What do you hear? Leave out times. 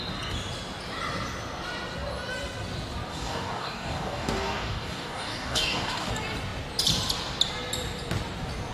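A basketball being dribbled and bounced on a wooden gym floor, among players' and spectators' voices echoing through a large hall.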